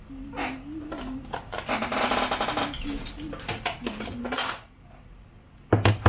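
A wavering, pitched vocal sound lasting about four and a half seconds, then two sharp knocks about five and a half seconds in as the coach's LED lighting strip is handled on the workbench.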